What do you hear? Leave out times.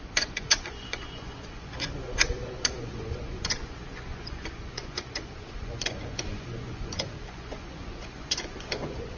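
Hand wrench clicking and clinking on the top-mount nuts of a Mercedes ML 350 front air strut as they are undone to remove the air shock absorber, in sharp irregular clicks.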